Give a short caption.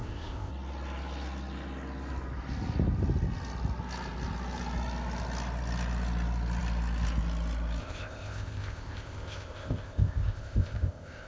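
Single-engine high-wing propeller plane passing low overhead on its landing approach.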